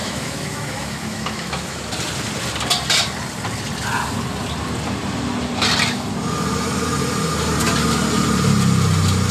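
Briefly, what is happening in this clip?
Metal spatula scraping and clinking around a steel wok over a gas burner, with liquid sizzling in the hot pan.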